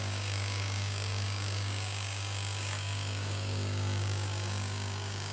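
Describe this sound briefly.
Electric straight knife cloth cutting machine running steadily, its motor humming with a low, even drone while the reciprocating vertical blade cuts through a thick stack of fabric plies.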